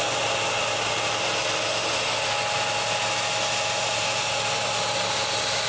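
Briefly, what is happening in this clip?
Mist coolant sprayer hissing steadily while a carbide end mill cuts under CNC control.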